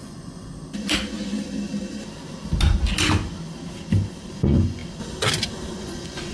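Tins and packets handled on a kitchen shelf: a sharp click about half a second in, then several short knocks and dull thuds as a metal tin is moved, and one more click near the end.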